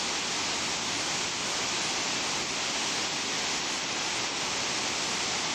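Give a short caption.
Spokane River rapids running near flood stage: a steady, loud rush of whitewater.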